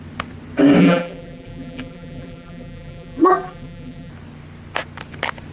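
A person making two short wordless vocal sounds, like grunts. The first is about a second in and falls in pitch; the second is shorter and sharper, just past the middle. A couple of faint clicks follow near the end, over a steady low hum.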